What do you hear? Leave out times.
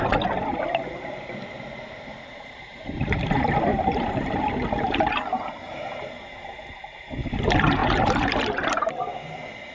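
Scuba diver breathing through a regulator underwater.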